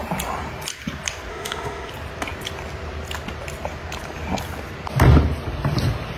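Person chewing fruit, with small mouth clicks and smacks scattered throughout, and one loud low thump about four and a half seconds in.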